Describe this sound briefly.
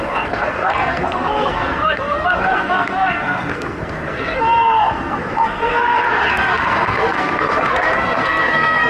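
Players and sideline spectators at a rugby league game shouting and calling during play.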